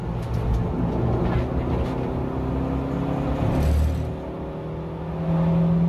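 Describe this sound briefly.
Suzuki Swift Sport ZC33S's 1.4-litre turbocharged four-cylinder engine being driven hard, revving up and down through the gears.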